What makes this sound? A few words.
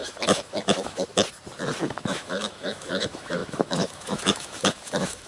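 pig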